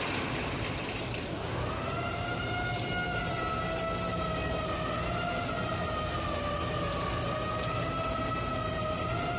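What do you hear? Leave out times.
Metal lathe being stopped.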